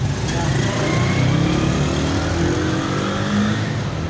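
A passing motor vehicle's engine accelerating, its pitch rising steadily over about three seconds, over street traffic rumble.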